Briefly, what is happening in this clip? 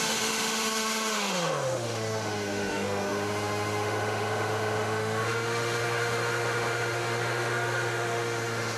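Voices.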